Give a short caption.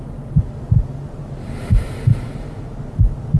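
A slow, steady heartbeat.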